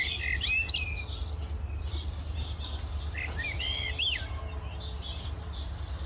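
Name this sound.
songbird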